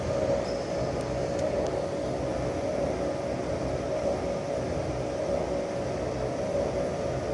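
Steady hum of idling factory machinery, a constant drone with no press strokes or impacts.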